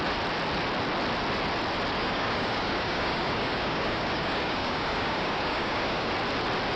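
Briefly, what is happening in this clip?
Loud, steady rushing noise with no distinct events.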